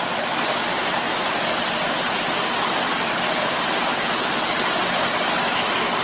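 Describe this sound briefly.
Tractor pulling a rotary drive harrow through a flooded rice paddy: a steady rush of churned water and mud, with the tractor engine running underneath.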